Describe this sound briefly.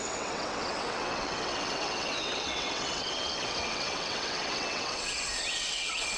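Tropical rainforest ambience: a steady drone and trilling of insects.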